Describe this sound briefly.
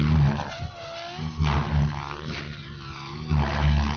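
Goosky electric RC helicopter flying 3D aerobatics: rotor blades whooshing, with a whine that swoops up and down again and again as the rotor is loaded and unloaded through the manoeuvres.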